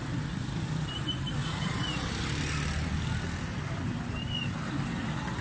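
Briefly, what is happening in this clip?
Urban road traffic: motorcycle and rickshaw engines running steadily, heard from a slow-moving vehicle, with a few short high chirps.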